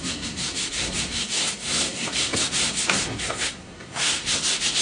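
Watercolour brush scrubbed across the paper in quick dry-brush strokes: a rhythmic scratchy rubbing at several strokes a second, with a brief pause about four seconds in.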